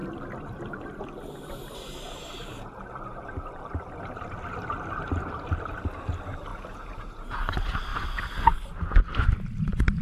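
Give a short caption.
Scuba divers' exhaled breath bubbling out of their regulators, heard underwater.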